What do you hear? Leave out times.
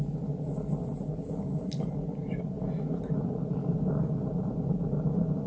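Solid-fuel stove with a firebrick (chamotte) burner running with a steady low rumble, fire burning cleanly, growing slightly louder; a few faint clicks.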